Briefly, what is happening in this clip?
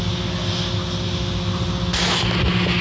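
Automatic car wash heard from inside the car: a steady machinery hum with several held tones under the hiss of water spraying and cloth strips sweeping over the car.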